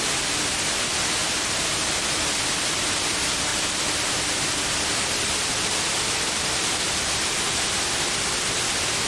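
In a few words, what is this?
race cars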